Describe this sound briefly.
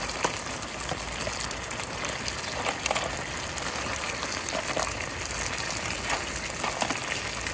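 A pan of Thai red coconut curry with crab simmering over a campfire, with a steady bubbling.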